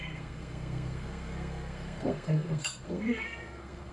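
A cat meowing: a short, high call at the start and another a little after three seconds. A metal spoon clinks once against a glass bowl just before the second call.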